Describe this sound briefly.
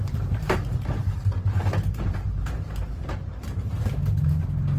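Small items being handled and set down on plastic shelves and drawers: scattered clicks and knocks, a few of them sharper, over a steady low hum.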